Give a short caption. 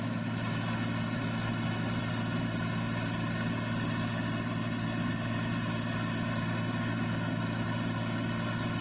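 Claas Dominator combine harvester, rebuilt for pumpkin threshing, running steadily while its auger unloads pumpkin seeds into a trailer, with the tractor's engine running alongside.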